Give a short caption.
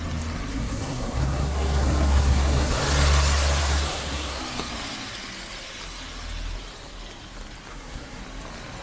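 Cars passing on a rain-soaked street.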